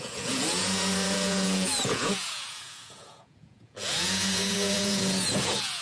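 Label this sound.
drill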